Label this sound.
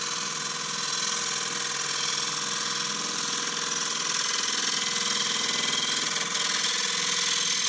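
wood lathe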